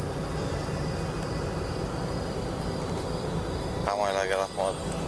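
Steady low rumble of a car being driven, heard from inside the cabin: engine and road noise. A man's voice comes in briefly a little after three and a half seconds in.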